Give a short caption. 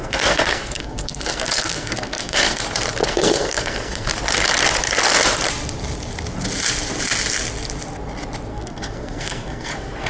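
Packaging crinkling and tearing as a parcel is unwrapped, in an irregular run of rustles.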